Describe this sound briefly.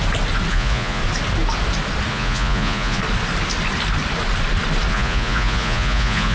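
Rain falling steadily, with scattered single drops ticking sharply on nearby surfaces.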